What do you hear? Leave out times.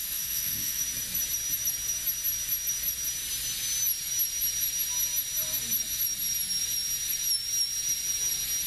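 NSK Presto air-turbine carving handpiece running with a steady high-pitched whine, like a dentist's drill, as its bit works the wood of a rifle buttstock. The pitch dips slightly now and then as the bit bears on the wood.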